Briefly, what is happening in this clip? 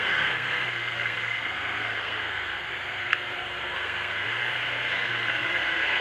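Can-Am Commander 800 side-by-side's V-twin engine running at a steady low drone at trail speed, its pitch stepping slightly up and down, under a steady hiss of wind and trail noise.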